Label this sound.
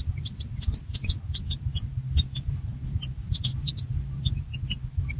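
nestling bird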